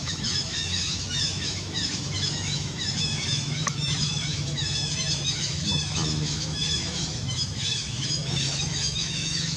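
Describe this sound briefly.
Many short, high-pitched chirping and squealing animal calls overlapping continuously, over a steady low hum.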